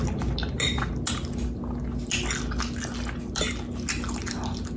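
Close-miked chewing of a mouthful of spaghetti: soft, wet mouth clicks and smacks, with a fork working in the pasta on a ceramic plate in the second half.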